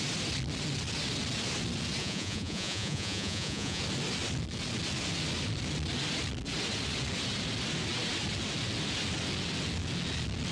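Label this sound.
noise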